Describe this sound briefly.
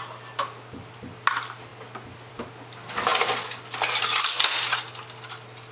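Clinks, taps and scrapes of stainless steel kitchen canisters, their lids and a measuring cup as brown sugar is scooped out.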